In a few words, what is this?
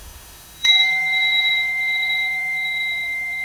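bowl bell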